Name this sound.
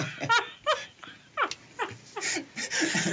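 laughter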